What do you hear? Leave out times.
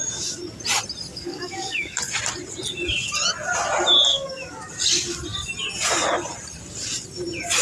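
Hands squeezing and crumbling dry red dirt clods: an irregular run of gritty crunches and rustles of falling soil. Birds chirp in the background.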